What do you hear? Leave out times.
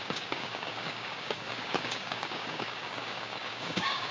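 Steady rain falling on a camping shelter, an even patter with scattered sharper drips.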